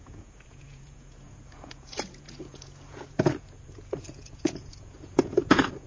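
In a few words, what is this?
boat gear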